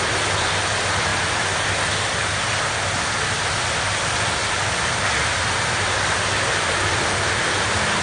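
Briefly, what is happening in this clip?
A steady, even whooshing hiss with a low hum underneath.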